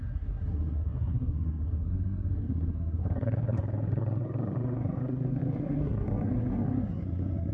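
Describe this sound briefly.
Honda Africa Twin Adventure Sports' parallel-twin engine under way on a gravel track. Its pitch climbs and drops several times with throttle and gear changes.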